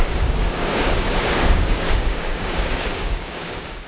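Wind buffeting the microphone in uneven gusts over a steady hiss, fading out near the end.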